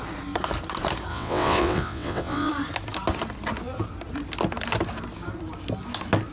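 Clear plastic clamshell container crackling and clicking as a hand grips and presses it: irregular sharp snaps, a couple of them louder.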